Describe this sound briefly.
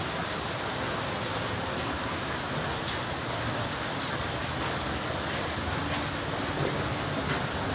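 Heavy rain falling steadily, a dense even hiss with no break.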